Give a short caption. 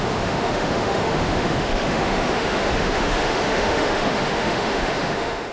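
Ocean surf.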